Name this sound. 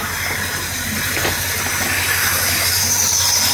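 model train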